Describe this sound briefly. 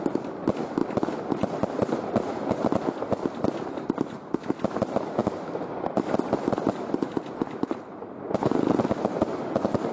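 Fireworks going off in quick succession: a dense, continuous crackle of many small bangs and pops.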